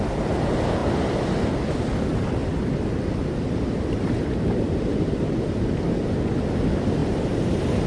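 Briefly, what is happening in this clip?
A steady, even rushing noise, heaviest in the low range, like surf or wind, with no distinct events.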